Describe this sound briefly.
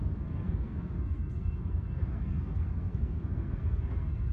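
Freight train of enclosed autorack cars rolling past, a steady low rumble of wheels on rails.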